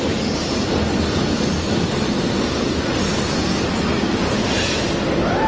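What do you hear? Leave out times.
Freight trains of covered hopper cars rolling past on adjacent tracks: a steady heavy rumble with thin, high wheel squeals and a few sharp clanks.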